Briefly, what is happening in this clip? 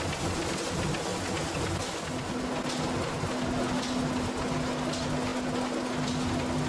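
Match-making machine running, a dense, steady clatter of its chain conveyor and the wooden match splints it carries.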